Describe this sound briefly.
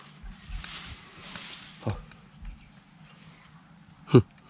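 Wire-mesh cage trap with a large snake inside being handled on grass: a soft rustle.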